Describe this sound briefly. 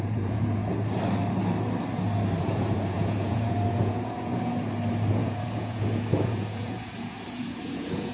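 Caterpillar 320 GC hydraulic excavator working a gravel pile, its engine running with a steady low hum under load.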